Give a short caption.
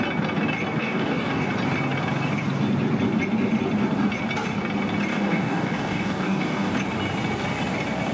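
Belt-driven sugarcane juice extractor running steadily, its gears and rollers grinding cane stalks, with a low hum and a steady high whine.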